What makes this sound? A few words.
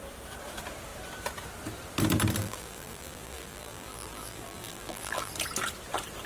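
pouring water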